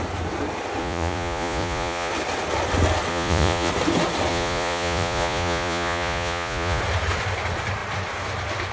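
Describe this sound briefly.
Lionel O gauge tinplate toy trains running on a layout.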